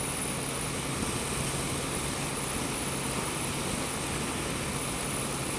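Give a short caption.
Suzuki GSX-S1000GT's inline-four engine running at a steady cruise, heard from on board the moving motorcycle: an even engine note over a steady rushing noise, with no change in pitch.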